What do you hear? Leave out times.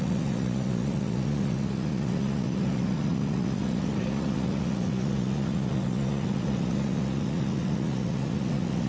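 Light high-wing propeller aircraft's engine and propeller droning steadily, heard inside the cabin: a constant low hum with two strong tones that hold the same pitch throughout.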